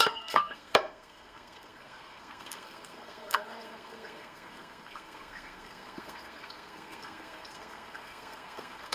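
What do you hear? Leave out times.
Dishes and utensils being handled.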